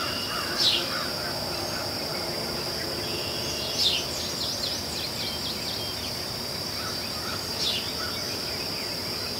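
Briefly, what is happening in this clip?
Woodland ambience: a steady high-pitched insect drone.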